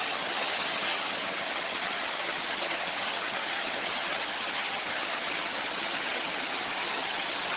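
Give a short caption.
Close small waterfall: water pouring and splashing over rock ledges in a steady rushing hiss.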